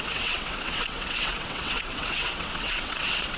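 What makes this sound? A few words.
footsteps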